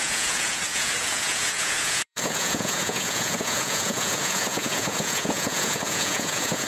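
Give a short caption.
Hailstorm.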